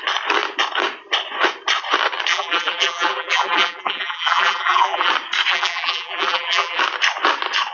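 Close-miked crunching of compressed snow ice being chewed: a dense, irregular run of crisp crunches, several a second.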